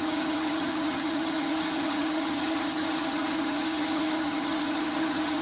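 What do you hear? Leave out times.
Pressure washer running steadily: a constant machine hum under the hiss of the spray, with no change in pitch or level.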